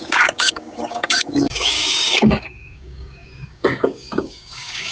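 Cordless drill-driver backing out the screws of a speaker's horn tweeter: a few short whirs and clicks in the first second and a half, then a longer run of about half a second around two seconds in. A few sharp clicks follow about four seconds in.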